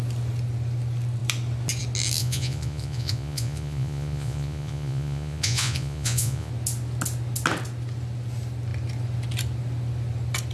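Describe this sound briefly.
A steady low hum runs throughout. Over it come scattered clicks and scrapes of a small plastic servo tester case being pried open with a flat screwdriver and pulled apart by hand.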